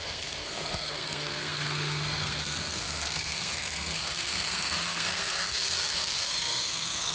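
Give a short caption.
Small electric model train running round a tabletop track: a steady rattling hiss of wheels on the rails with a low motor hum that comes and goes, slowly getting louder and softer as the train circles the loop.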